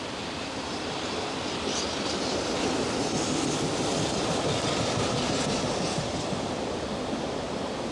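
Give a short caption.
Freight train approaching on an elevated line: a continuous low rumble and hiss.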